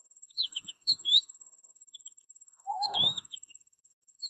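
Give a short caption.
American goldfinch calling.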